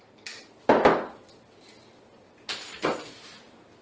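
Two pairs of sharp clacks from a piston and its wrist pin being handled and set down on a steel diamond-plate bench top, the second knock of each pair the loudest.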